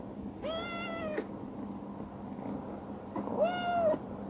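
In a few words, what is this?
cat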